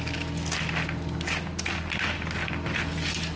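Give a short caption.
Silicone spatula stirring honey-coated cashews on parchment paper in a baking tray: irregular crinkling of the paper and light clicks of the nuts knocking together, over a steady low hum.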